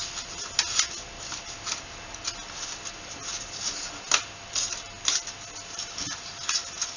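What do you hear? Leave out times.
Sheets of origami paper rustling and crinkling in close handling as folded paper modules are slid into one another's pockets, with many quick, irregular crackles.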